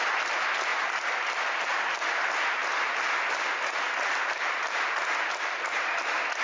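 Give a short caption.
Concert audience applauding steadily.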